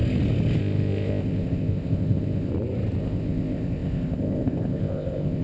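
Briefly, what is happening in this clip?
Motorcycle engines, the rider's own Yamaha XJ among them, running steadily at low parade speed, heard as a dense low rumble on a helmet-mounted camera.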